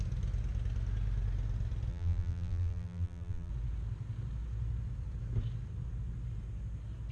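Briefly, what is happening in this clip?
Honda GL1800 Goldwing's flat-six engine running with road noise.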